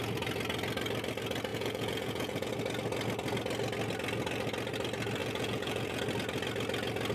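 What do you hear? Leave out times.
Ford 3.0-litre Essex V6 petrol engine running at a steady idle, heard close up with the bonnet open.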